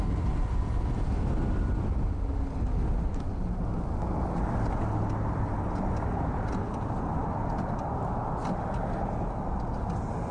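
Kawasaki Ninja motorcycle being ridden along a road, picked up by a camera on the bike: a steady rush of wind and road noise with the engine running underneath.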